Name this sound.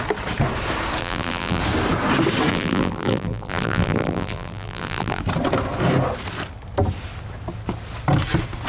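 packaging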